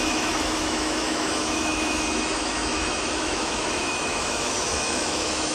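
Roborock S8 MaxV Ultra robot vacuum running: a steady hum from its suction fan, with a low steady tone and a faint higher whine.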